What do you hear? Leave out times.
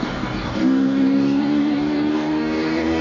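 Dirt bike engine running continuously, its pitch rising and falling with the throttle.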